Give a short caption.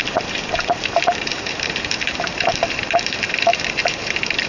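Underwater ambience.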